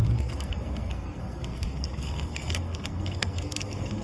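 Light, scattered ticks and small rustles from gloved hands handling the water pump parts and gasket on the gearbox housing, over a low steady hum.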